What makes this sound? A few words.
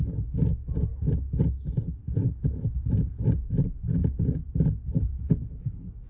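bicycle freehub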